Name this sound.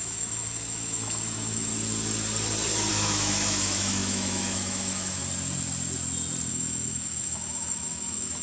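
vehicle engine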